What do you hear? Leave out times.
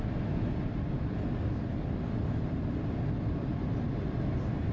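Airbus A350-900 cabin noise on final approach: a steady rush of airflow and engines.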